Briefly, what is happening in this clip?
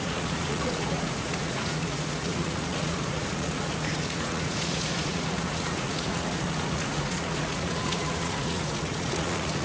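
Water in a polar bear's pool splashing and running with a steady rain-like hiss over a low steady hum, as a polar bear cub swims and paddles about.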